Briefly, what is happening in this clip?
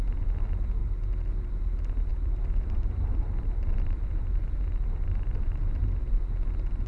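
Passenger train running at speed, heard from inside the carriage: a steady low rumble with a faint steady hum above it.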